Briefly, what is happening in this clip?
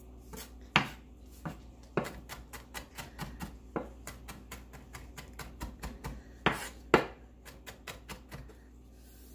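Chef's knife mincing on a wooden cutting board.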